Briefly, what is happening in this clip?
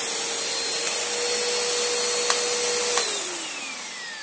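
Upright vacuum cleaner running steadily as it is pushed over a rug.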